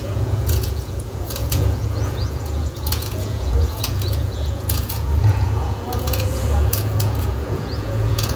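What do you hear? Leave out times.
Green chillies being finely cut.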